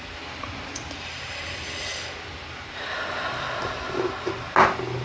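Handling of a small metal watercolour paint tube: faint rustling and light ticks, then a single sharp click near the end as the tube is put down among the other tubes.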